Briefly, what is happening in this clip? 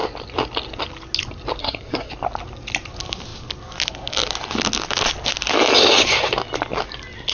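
Close-miked eating of a whole pickle.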